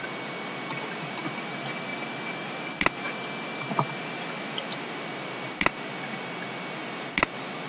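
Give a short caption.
Computer mouse clicking.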